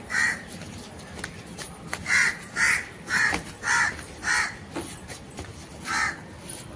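A bird calling repeatedly: about seven short, rough calls, several in quick succession between two and a half and four and a half seconds in.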